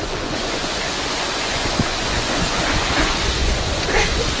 Portesham, Dorset, UK - Duck and Geese Chorus
Ducks and Geese on a village green with babbling brook.
SDRLP project funded by the heritage lottery fund